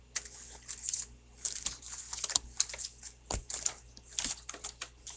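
Quick, uneven clicks of typing on a computer keyboard, in short runs.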